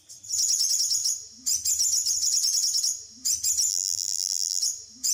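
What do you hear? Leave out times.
Male olive-backed sunbird singing.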